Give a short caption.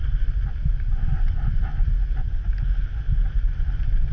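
Wind rumbling on the microphone of a pole-mounted action camera carried at speed by a kite-towed skier, over the hiss of skis sliding on snow.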